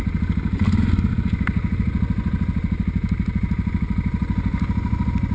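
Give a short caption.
Motorcycle engine running steadily under way on a loose gravel track, heard from on board, its pitch rising and falling a few times as the throttle changes.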